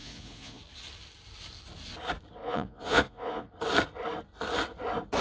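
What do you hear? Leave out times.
Chef's knife chopping fresh wild garlic leaves on a cutting board. A rustling scrape comes first.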